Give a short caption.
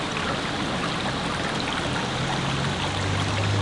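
Steady rush of flowing river water.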